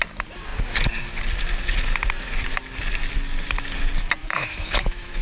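Mountain bike rattling and knocking over a rough trail, with many sharp clacks from bumps and wind rumbling on the GoPro's microphone.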